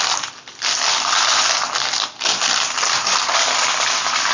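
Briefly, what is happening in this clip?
Plastic fruit snack pouches crinkling and rustling as they are gathered up by hand.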